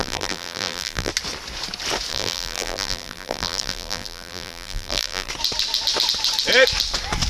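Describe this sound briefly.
Footsteps crunching through snow and dry leaves, with scattered clicks.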